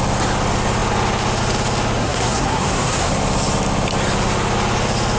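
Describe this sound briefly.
Washing machine running with a steady, even hum, and a few faint clicks over it.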